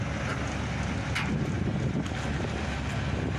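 Crane engine running steadily with a constant low hum, wind buffeting the microphone, and a couple of light knocks near the middle.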